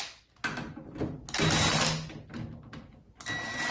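Ryobi cordless drill/driver running in short bursts as it backs screws out of the microwave's sheet-metal panel, with a steady motor whine in the longer burst near the end.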